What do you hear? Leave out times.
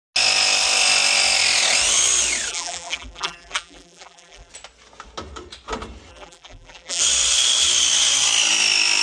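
Press tool crimping copper press fittings: its motor whines in three separate press cycles, the first one short. Each cycle's whine drops in pitch as the jaws close on the fitting and ends in a quick swoop.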